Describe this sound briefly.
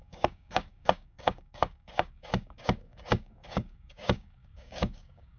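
Carrots being scraped with a swivel vegetable peeler, a low rubbing sound with a few clicks.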